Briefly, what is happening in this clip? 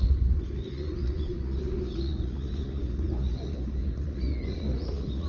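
Small birds chirping faintly and intermittently over a steady low outdoor rumble.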